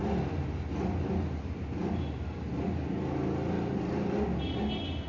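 A steady low rumble that sounds like a motor vehicle's engine running.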